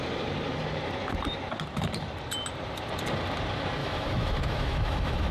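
Steady vehicle engine and traffic noise around a gas station forecourt, with a few light clicks about one to two seconds in.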